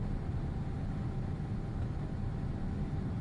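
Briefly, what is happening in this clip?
Inside the cabin of a Boeing 787-8 airliner in descent: a steady low rumble of airflow and engines, with a faint steady whine on top.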